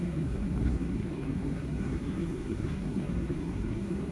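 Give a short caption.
Boeing 737-800 jet airliner with its CFM56 engines running: a steady, even rumble with a low droning hum.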